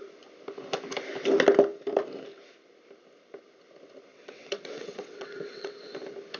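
Small clicks, taps and scrapes of hand tools and fingers working on a Lomo LC-A camera's metal shutter plate and body parts, as it is being taken apart. They come in scattered bunches, with a short quiet pause in the middle.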